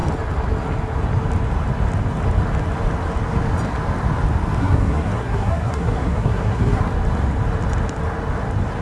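Wind rushing and buffeting over the microphone of a fast-moving electric fat-tire mountain bike at about 28 mph, a steady loud rumble with a faint steady whine underneath.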